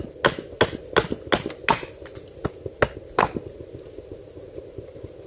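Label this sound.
hammer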